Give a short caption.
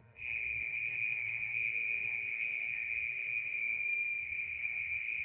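Night insects trilling: a steady high-pitched tone with a fainter, higher one above it.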